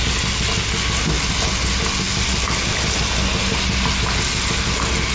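Lamb pieces sizzling steadily in an earthenware tagine over a gas burner, with a few faint light ticks as sliced onion is dropped in, over a low steady hum.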